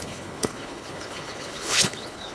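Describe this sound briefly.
Forest ambience with small birds chirping, broken by scattered knocks and rustles from someone working in the undergrowth with a small hand tool.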